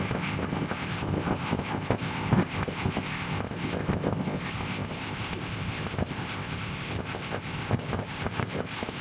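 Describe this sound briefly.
Strong wind rushing and buffeting the phone's microphone, a steady loud roar.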